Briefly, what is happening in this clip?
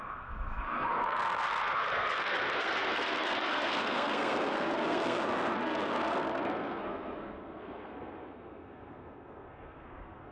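A formation of Northrop F-5E Tiger II jets, each powered by twin General Electric J85 turbojets, passing close by in display flight.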